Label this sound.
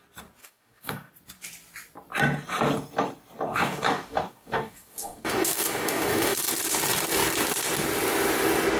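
arc welding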